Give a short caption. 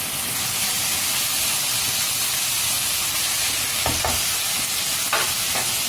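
Marinated chicken pieces sizzling steadily in hot oil and tomato masala in a non-stick wok as they are stirred with a silicone spatula.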